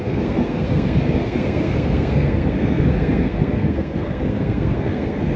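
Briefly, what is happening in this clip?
A boat underway: water rushing and churning in its wake, wind buffeting the microphone, and a low steady rumble from the vessel underneath.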